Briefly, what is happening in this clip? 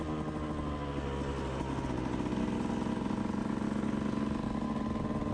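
Dirt bike engine running under the rider at a steady cruising speed.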